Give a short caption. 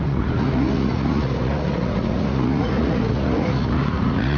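Dirt bike engine ridden hard around a motocross track, its revs climbing and falling again and again with the throttle and gear changes.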